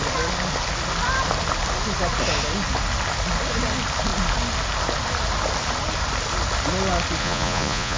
University Maribor - fountain, ambience
fountain in front of the university building